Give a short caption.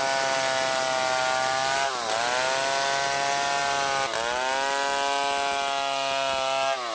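Large two-stroke chainsaw running at high revs through a log.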